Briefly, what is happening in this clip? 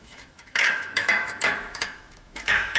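Hand tools and small metal engine parts clicking and clinking in irregular clusters as the governor springs and linkage are taken off a small single-cylinder engine.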